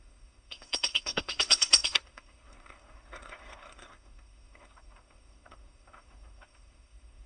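A quick run of sharp clicks, about eight a second for a second and a half, followed by sparse faint crackles and ticks.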